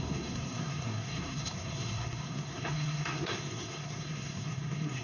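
Chicken curry bubbling gently in its pot after the stove has been turned off, with a few sharp pops about one and a half and three and a half seconds in, over a low steady hum.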